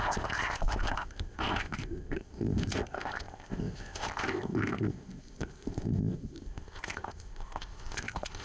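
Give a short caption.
Water sloshing and gurgling around a camera held just under the surface, with irregular surges and short knocks throughout.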